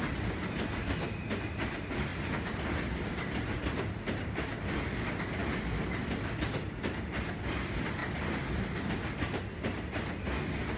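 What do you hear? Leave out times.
R160B subway train with Alstom propulsion accelerating away from a station platform.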